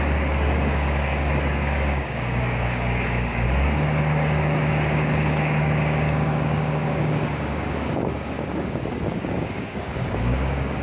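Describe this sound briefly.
Speedboat engine running, a low hum that shifts pitch a few times, with water rushing past the hull and wind on the microphone.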